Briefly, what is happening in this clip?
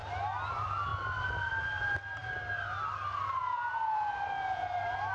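Two sirens wailing at once, each pitch rising and falling slowly and out of step with the other, over a steady low hum.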